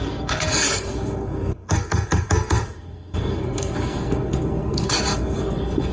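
Rubber spatula scraping ricotta cheesecake batter out of a metal mixing bowl into a springform pan, with short scrapes. About one and a half seconds in comes a quick run of five sharp knocks.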